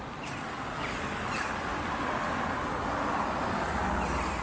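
A BMW saloon driving slowly past at close range: engine running and tyre noise over a steady wash of street traffic, with a low hum growing near the end.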